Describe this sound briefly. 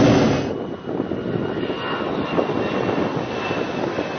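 Jet airliner climbing out low overhead after takeoff: loud jet engine noise whose pitch falls as it passes.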